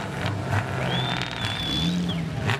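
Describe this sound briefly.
Several race car engines idling and being blipped together, their notes rising and falling over one another.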